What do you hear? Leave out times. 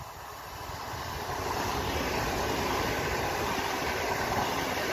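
PKP Intercity ED250 Pendolino electric train passing at speed with a rush of wheels on rail.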